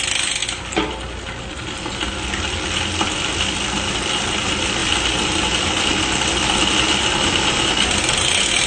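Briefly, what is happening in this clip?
MOB mountain-bike rear hub freewheeling: the pawls click so fast that they merge into a continuous ratcheting buzz.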